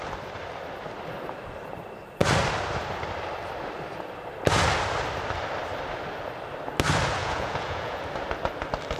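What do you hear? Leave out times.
Fireworks display.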